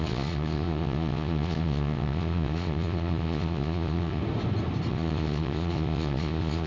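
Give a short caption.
Steady road and engine noise heard inside a car driving on a highway: a continuous low rumble of tyres and engine, with a faint hum that fades in and out.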